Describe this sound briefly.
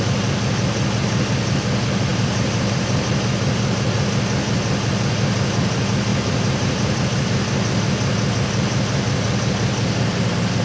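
Truck engine idling steadily, a low even hum.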